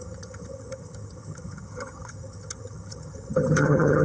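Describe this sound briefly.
A scuba diver's exhaled regulator bubbles, heard underwater.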